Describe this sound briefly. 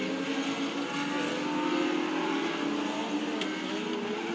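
A field of Legends race cars running at speed, their four-cylinder motorcycle engines overlapping, with pitches rising and falling as the cars accelerate, lift and pass.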